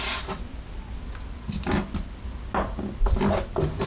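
Handling noises on a wooden workbench: a brief paper rustle at the start, then a few scattered light clicks and knocks as a Dremel rotary tool and its cord are picked up, the loudest a dull thump near the end.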